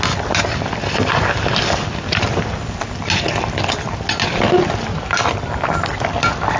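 Long metal spatula stirring and scraping cow-leg pieces in a metal cooking pot, with irregular clinks against the pot, roughly two a second, over a faint sizzle of the cooking curry.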